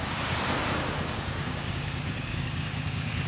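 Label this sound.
motorcycle engine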